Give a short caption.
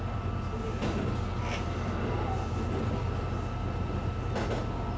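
Interior sound of a KiHa 220 diesel railcar under way: a steady low drone of the diesel engine.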